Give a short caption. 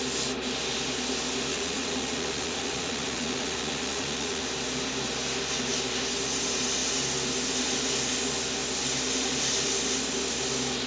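Airbrush spraying paint, a steady hiss of air that breaks off briefly several times as the trigger is let go, over a steady low hum.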